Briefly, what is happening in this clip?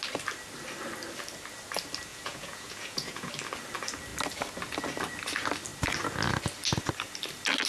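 A kitten eating wet food from a steel bowl: small, wet chewing and smacking clicks.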